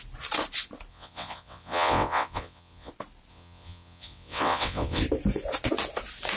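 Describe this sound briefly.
A sheet of A4 printer paper rustling and crinkling as it is handled and folded into a triangle.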